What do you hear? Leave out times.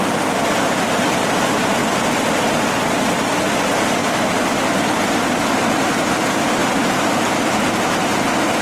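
Muddy floodwater pouring over a submerged bridge and churning into white rapids below: a steady, loud rush of water that does not let up.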